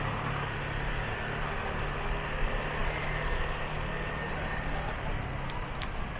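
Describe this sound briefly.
Road traffic noise.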